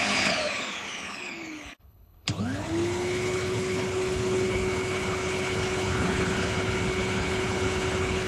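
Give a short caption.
Vacuum cleaner motors switched on and off in turn.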